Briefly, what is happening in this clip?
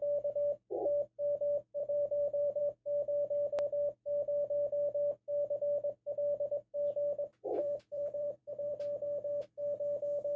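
Morse code (CW) from an amateur radio transceiver: a single steady tone keyed on and off in quick dots and dashes.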